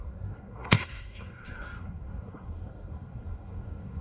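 A single sharp snap from a BB gun about a second in, followed by a few lighter clicks.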